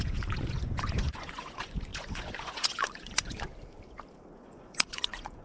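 Shallow river water sloshing and splashing around wading feet. A heavy low rumble fills about the first second, then scattered sharp small splashes and drips follow.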